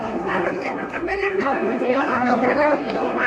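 A group of women chattering, many voices overlapping at once.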